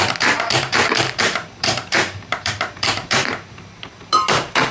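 Irregular clicks and crackles, a few each second, from a 1963 Geloso G257 reel-to-reel tape recorder running under test with tape threaded, with a brief lull a little before the end.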